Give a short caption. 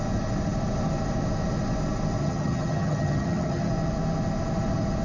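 Bell 206 JetRanger III helicopter in flight, heard from inside the cockpit: a steady turbine whine from its Allison 250 turboshaft engine over a fast, low beat from the two-blade main rotor.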